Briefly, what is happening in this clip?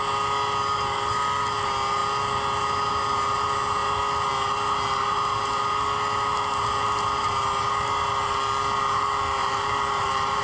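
Yamaha SXR 600 three-cylinder two-stroke snowmobile engine running at speed, with wind buffeting the microphone.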